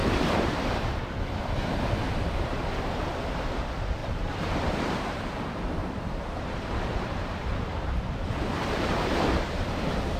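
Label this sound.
ocean waves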